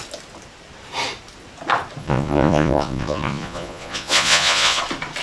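Plastic PET bottles being rinsed in a plastic tub of water: several short bursts of water sloshing and splashing as a bottle is dipped, filled and emptied.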